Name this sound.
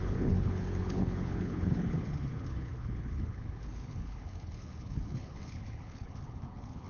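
scooter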